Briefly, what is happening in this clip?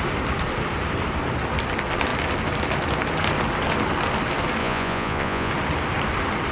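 Rain falling steadily on a roof, an even wash of patter with a few sharper drop ticks now and then.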